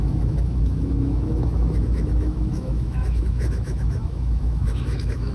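Pencil scratching faintly on sketchbook paper in short drawing strokes, over a low steady room hum.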